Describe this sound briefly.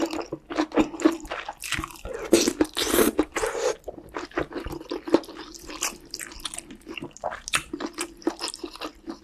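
Close-miked eating sounds: a person slurping noodles and broth of spicy beef soup and chewing, with many wet mouth clicks.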